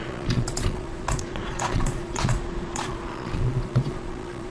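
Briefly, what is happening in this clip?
Computer keyboard keys and mouse buttons clicking irregularly in quick clusters, over a steady faint hum.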